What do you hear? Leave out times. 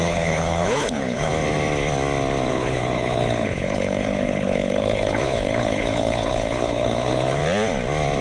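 KTM 500 EXC-F dirt bike's single-cylinder four-stroke engine running hard under load, its pitch rising and falling with the throttle through the ride.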